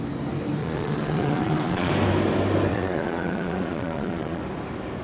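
Road traffic: a motor vehicle's engine drones as it passes, growing loudest about halfway through and then fading away.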